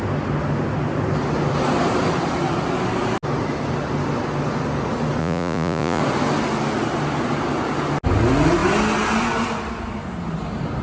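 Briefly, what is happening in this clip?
Car engines running through loud aftermarket exhausts in an underground car park.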